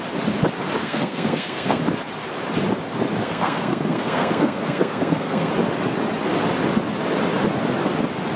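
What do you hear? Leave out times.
Strong tropical-storm wind blowing in gusts, buffeting the microphone.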